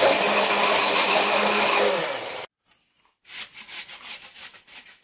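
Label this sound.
food chopper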